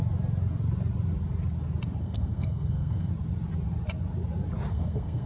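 A low, steady rumble, with a few faint sharp clicks in the middle.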